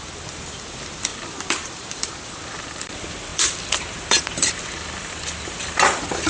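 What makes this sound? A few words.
kitchen utensils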